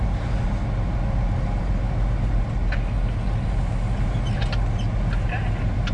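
Steady engine and road drone heard inside a semi-truck's cab while driving, a low rumble, with a few faint clicks in the second half.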